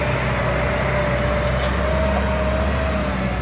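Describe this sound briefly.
Massey Ferguson 7316 tractor's diesel engine working under load as it pulls a subsoiler 20 to 25 cm deep.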